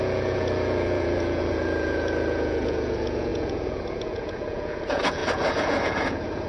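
Vehicle engine running with its pitch slowly falling, then about five seconds in a second-long burst of clattering knocks as a motorcycle goes down and strikes the road. Steady engine and road noise continue after the crash.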